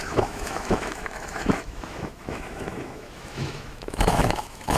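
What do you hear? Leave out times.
Close-miked crunching and chewing of crushed ice.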